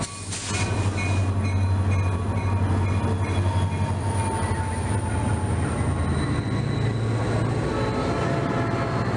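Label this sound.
freight train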